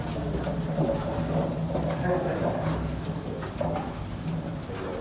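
Appliance dolly loaded with a glass display case rolling along a carpeted hallway: a steady low rumble with scattered light clicks.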